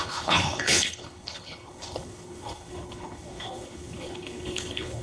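A plastic water bottle being handled and opened, with a sharp click about half a second in, then soft gulps and swallows as water is drunk to wash down a dry mouthful of food.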